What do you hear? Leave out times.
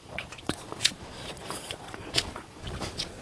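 People eating a meal: irregular light clicks and taps of chopsticks against bowls and the wok, with chewing.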